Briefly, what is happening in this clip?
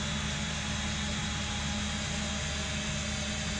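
Angle grinder running steadily under load, its cutting disc grinding through a thick rubber-insulated power cable, a high whine over harsh grinding, with a steady low hum underneath.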